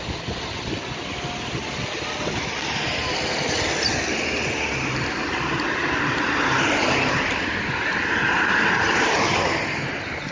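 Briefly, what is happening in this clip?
Street traffic noise.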